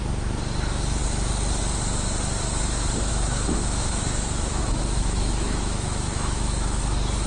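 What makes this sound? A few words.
insect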